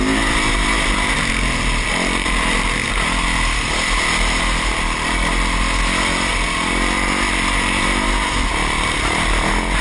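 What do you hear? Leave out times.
Dirt bike engine running under the rider, its pitch climbing and dropping several times as the throttle opens and closes, over a steady rush of wind and trail noise.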